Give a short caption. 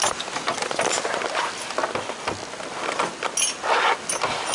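A person clambering through tight attic rafters: irregular knocks, scrapes and rustles from body and hands moving over the wooden framing.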